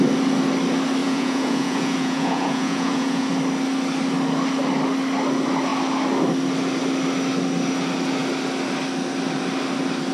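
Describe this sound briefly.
A 2200 PSI electric pressure washer running steadily, a constant motor hum with a high whine over the hiss of its water jet spraying.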